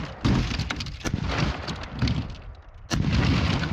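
IMI 5.56 NATO M855 62-grain steel-core rifle bullets striking a concrete block: a run of sharp cracks, the loudest about half a second in, just past a second and just after three seconds, as the block breaks apart and pieces fall onto the table.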